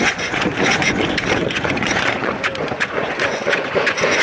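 Running footsteps crunching on a dry dirt trail, with irregular sharp clicks of gear rattling. A low rumble of wind sits on the microphone throughout.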